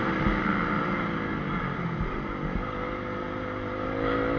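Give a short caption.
Honda CRF250R motocross bike's single-cylinder four-stroke engine revving up and down as it is ridden hard, its pitch climbing and dropping several times. A few sharp knocks come through along the way.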